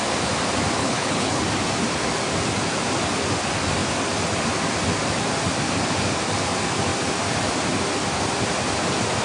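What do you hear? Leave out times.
Thin mountain waterfall cascading down a mossy rock face into a rocky stream.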